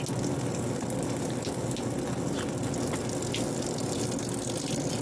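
A thin stream of water splashing steadily onto the ground as the radiator and engine block of a Dodge 440 are flushed, with a few light ticks scattered through it. The water running out is clean, with no rust.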